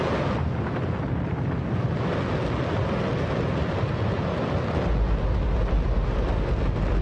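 Liquid hydrogen–oxygen rocket engine firing on a test stand: a very loud, continuous rumble. The deepest part of the rumble grows heavier about four and a half seconds in.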